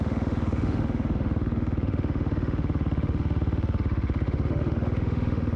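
Honda CRF450RL dirt bike's single-cylinder four-stroke engine running at low, steady revs, an even pulse with no revving.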